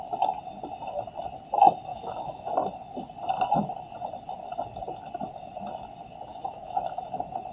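Muffled underwater sound picked up by a submerged action camera on the sea floor: a constant dull hum with irregular soft knocks and crackles, the loudest about one and a half seconds in.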